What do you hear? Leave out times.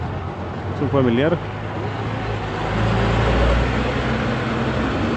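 A large road vehicle passing on the street.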